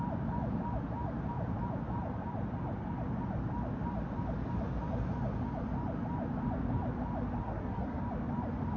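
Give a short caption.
Steady noise of dense traffic on a multi-lane urban expressway, cars and trucks passing continuously.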